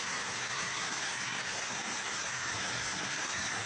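Steady hiss of heavy rain pouring down, mixed with the rush of fast-flowing floodwater.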